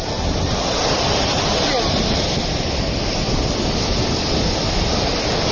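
Sea surf washing steadily, with wind rumbling on the microphone.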